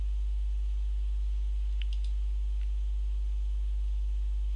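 Steady low electrical mains hum, with a thin high steady tone above it and a few faint clicks about two seconds in.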